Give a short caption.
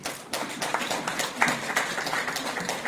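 A small audience clapping.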